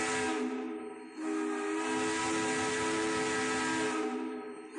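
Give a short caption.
Steam whistle of Great Smoky Mountains Railroad No. 1702, a 1942 Baldwin-built S160-class 2-8-0 steam locomotive, blowing five long, loud blasts with short breaks between them. Several notes sound together in each blast.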